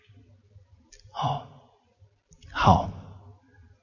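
A man's breaths close to a handheld microphone in a pause between sentences: two short breaths about a second and a half apart, the second louder, each just after a faint mouth click.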